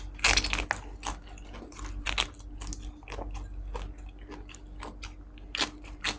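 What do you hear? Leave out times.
Close-miked biting and chewing of crispy lechon skin.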